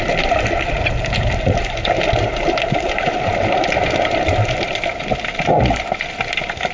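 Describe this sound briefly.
Underwater sound through a GoPro's waterproof housing: a steady, muffled rush of water moving past the camera, with scattered soft knocks and a few louder thuds.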